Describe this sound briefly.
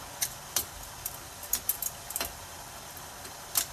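A metal utensil clinking and scraping against a perforated stainless steel colander in short, irregular clicks as steamed noodles are tossed and mixed.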